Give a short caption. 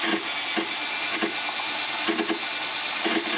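Electric drain-cleaning machine running, its spinning cable rattling rapidly in the drain line as it works through a grease clog.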